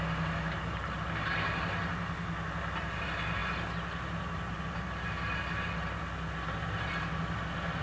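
Diesel engine of a wheeled loader-backhoe tractor running steadily with a low, even hum, under a rougher rushing noise that swells and fades every few seconds.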